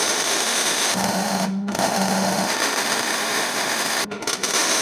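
Electric arc welding on a steel plate: the arc crackles and hisses steadily. It stops briefly just before the two-second mark and twice just past four seconds, as the welder pauses between beads.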